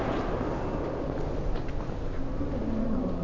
Inside Sé de Évora (church), footsteps, people talking, resonant space, stereo, AKG MS setup. Canford preamp, microtrack 2496, June 2006